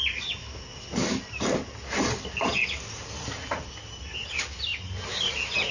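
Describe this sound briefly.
Small birds chirping.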